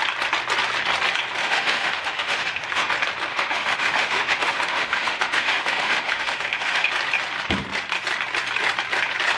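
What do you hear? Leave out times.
Ice cubes rattling hard inside a bottle of creamer drink that is being shaken continuously, a fast dense clatter.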